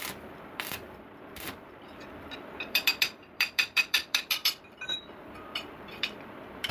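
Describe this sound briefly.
Stick-welding arc striking in short crackling bursts as a steel sickle blade is tacked to its tang.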